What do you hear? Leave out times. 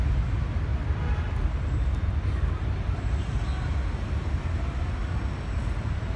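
Typhoon wind buffeting the microphone: a steady, unsteadily fluttering low rumble with a fainter hiss above it.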